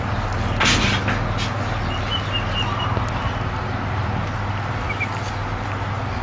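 Ducklings peeping faintly, a quick run of short high peeps about two and a half seconds in and two more near the end, over a steady background hum. A brief scuffling rustle sounds about half a second in.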